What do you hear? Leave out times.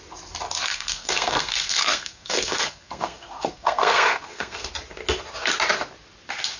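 Cardboard and plastic packaging being handled: a run of irregular rustles, scrapes and crinkles as a phone box's cardboard insert is lifted out and the accessories underneath are unpacked.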